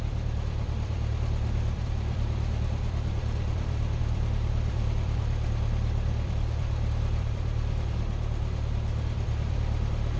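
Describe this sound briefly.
Cessna 172's piston engine and propeller running steadily at low taxi power, heard from inside the cabin as a constant low drone.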